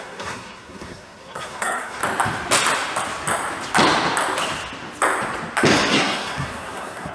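Table tennis rally: the ball clicking off bats and the table in quick alternation, with two louder, sharper hits about four and six seconds in.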